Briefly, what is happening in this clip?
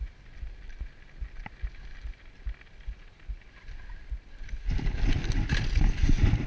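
Bicycle rolling over packed snow with small knocks and rattles.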